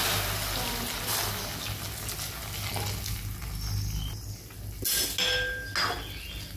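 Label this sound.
cooking pot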